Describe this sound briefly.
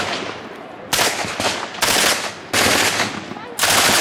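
.45 Thompson submachine gun firing several full-automatic bursts.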